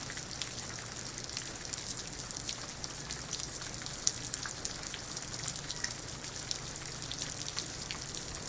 Medium Light Rain
Some medium to light rain occurring outside of my apartment window.
Storm, Ambience, Dripping, Light, Rain